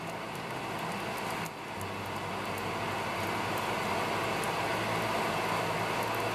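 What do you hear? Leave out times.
French toast frying in a nonstick pan.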